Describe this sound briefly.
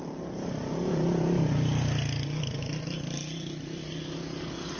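Motor-vehicle engines in slow, queued traffic on a dirt road.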